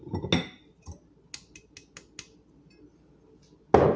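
Kitchen glassware and utensils clinking against a glass mixing bowl as sugar is tipped in from a measuring cup: a clink about half a second in, a quick run of about five light clicks around two seconds in, and a louder clatter near the end.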